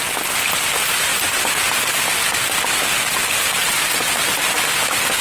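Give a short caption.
Rain falling on forest leaves and leaf litter: a steady hiss made of many small patters of drops.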